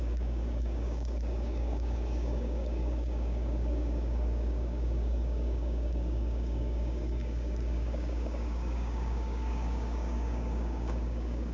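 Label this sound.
machinery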